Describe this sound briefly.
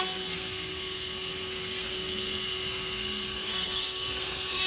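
Handheld rotary tool running at a steady high whine while its bit grinds the edges of the grille opening in a clear plastic RC car body.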